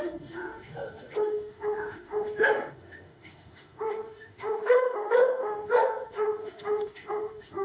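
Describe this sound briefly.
Dogs barking in the shelter kennels, short barks coming in quick repeated runs.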